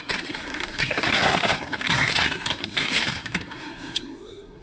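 Hands rummaging through a heap of loose plastic toys and parts: bursts of clattering, rattling and scraping that die down about a second before the end.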